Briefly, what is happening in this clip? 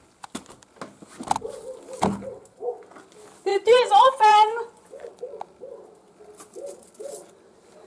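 Knocks, bumps and scuffs of someone clambering in through a window.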